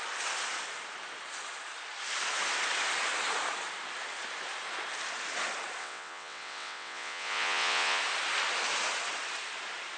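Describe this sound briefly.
Ocean surf breaking and washing up a sandy beach.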